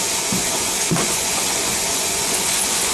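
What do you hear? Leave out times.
Steady hiss of the recording's background noise in a quiet room.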